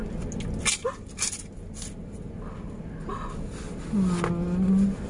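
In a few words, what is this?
human voice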